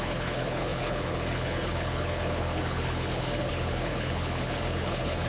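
Gweike Cloud CO2 laser engraver running as it cuts: a steady, loud machine hum with an even hiss over it. It cuts off suddenly near the end.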